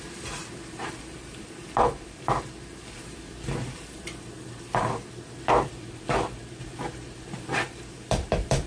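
Spatula scraping and knocking against a pan while mixing soy sauce into fried rice, over a faint sizzle. Near the end the strokes quicken into a run of knocks, several a second.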